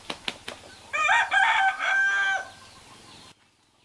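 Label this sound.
rooster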